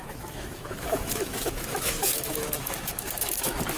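Wicker picnic basket being handled and its lids opened by hand, with light crackling, over a steady outdoor hubbub; short, low cooing notes sound in the middle.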